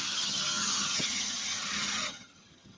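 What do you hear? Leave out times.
Corded handheld electric grinder-cutter running and cutting into fibreglass and wood in two long bursts.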